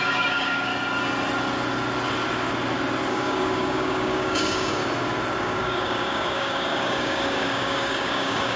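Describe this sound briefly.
Electro-hydraulic power unit of a scissor car lift, an electric motor driving a hydraulic pump, running steadily as it raises the loaded platform.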